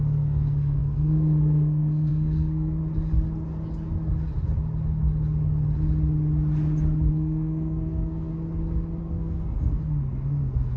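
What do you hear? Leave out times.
Maserati GranTurismo's V8 engine droning steadily at light cruise.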